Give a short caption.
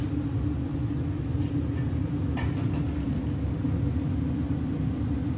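Steady low rumble and hum of kitchen equipment, with a few scattered sharp clinks and knocks of metal cookware.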